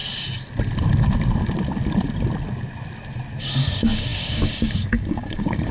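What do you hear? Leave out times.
Scuba regulator heard underwater.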